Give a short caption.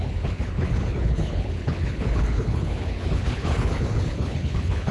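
Freight train of covered hopper cars rolling past close by: a steady rumble, with the wheels clicking in a repeating rhythm over the rail joints.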